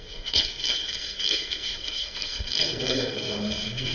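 Hand trigger spray bottle squeezed over and over, giving short repeated hisses of cleaner spray onto a car radiator, with one sharp click about half a second in.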